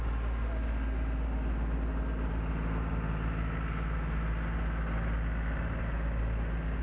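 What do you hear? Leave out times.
John Deere 720 Diesel's two-cylinder engine idling steadily, with indistinct voices in the background.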